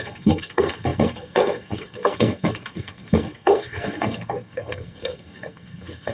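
Wooden cooking stick working stiff ugali in a steel pot: irregular knocks and scrapes of the stick against the pot, several a second, with soft squelches from the thick maize dough.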